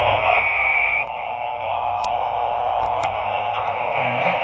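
TRC-224 three-channel crystal-controlled CB AM walkie-talkie hissing with receiver static from its speaker, squelch open. A faint thin whistle comes in about half a second in, and a few light ticks sound over the hiss.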